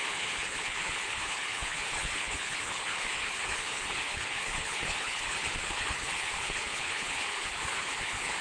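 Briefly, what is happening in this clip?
High-speed film slitting-rewinder running, its film unwinding and rewinding with a steady hiss.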